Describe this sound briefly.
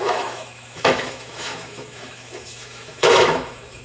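A steel framing square and a sheet-metal panel being handled on a metal workbench: scattered knocks and clanks.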